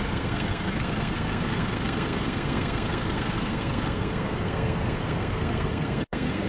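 Steady hum of vehicle engines and traffic, with a brief dropout about six seconds in.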